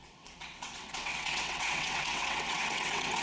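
Small audience applauding. The clapping starts about half a second in after a near-silent pause, then builds and carries on.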